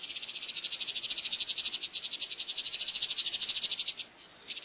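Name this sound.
buzzing trill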